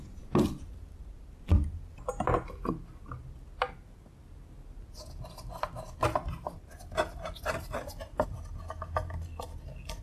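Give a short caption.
Hand screwdriver driving screws into a wooden base, with wooden parts being handled and fitted together: scattered short scraping bursts, clicks and knocks.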